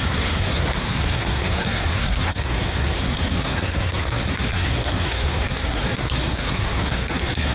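Steady rain falling on wet grass, leaves and a puddled path, a constant hiss with scattered sharp raindrop ticks close by.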